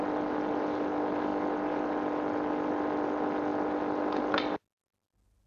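Steady background hiss with a low steady hum, room tone under the closing title, with a faint click just before it cuts off abruptly to dead silence about three-quarters of the way through.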